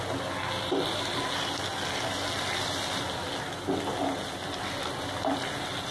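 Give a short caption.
Coconut paste and fried masala sizzling in oil in a nonstick frying pan while a spatula stirs them together, with a few light knocks of the spatula against the pan.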